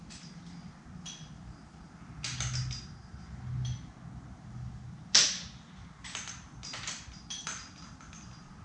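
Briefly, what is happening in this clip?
Light stand and lamp-socket mount being handled and screwed together: a scattered series of small plastic and metal clicks and knocks.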